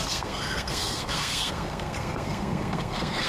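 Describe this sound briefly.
Carbon fishing pole being pushed out hand over hand, the pole rubbing through the hands in a series of rough, uneven swishes.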